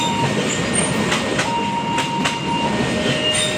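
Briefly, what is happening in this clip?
Passenger train coaches rolling past at speed, the wheels knocking over rail joints in a clickety-clack.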